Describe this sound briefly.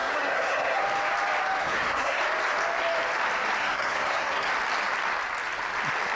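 An audience clapping steadily and at length.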